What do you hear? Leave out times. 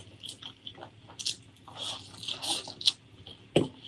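Close-miked eating sounds: wet chewing with many short mouth clicks and smacks.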